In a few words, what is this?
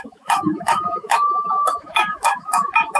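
hammer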